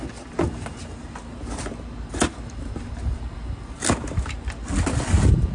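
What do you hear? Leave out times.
Cardboard shipping box being cut open with a knife: several sharp snaps and clicks as the plastic strapping and tape are cut, with short bursts of cardboard scraping and rustling. Wind rumbles low on the microphone throughout.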